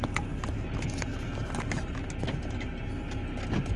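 Steady low road and engine rumble inside a moving car's cabin on new tires, with scattered light clicks and rattles.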